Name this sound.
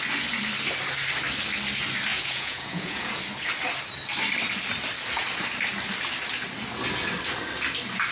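running water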